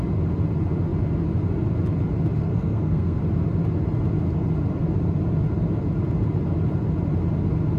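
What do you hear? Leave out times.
Steady cabin noise of a Boeing 777-200 in cruise: a constant low rush of airflow and engine drone, with faint steady tones above it, heard from inside the passenger cabin.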